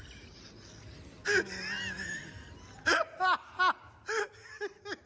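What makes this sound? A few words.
laughter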